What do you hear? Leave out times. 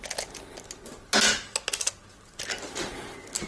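Handling noise as a multimeter and its test leads are picked up and set up: scattered clicks and rustling.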